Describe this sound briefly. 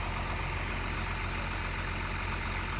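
Lifted Jeep Wrangler's engine running at low revs as it crawls over boulders.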